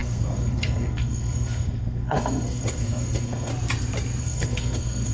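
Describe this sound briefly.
Eating sounds at a table: small scattered clicks of chopsticks against a rice bowl.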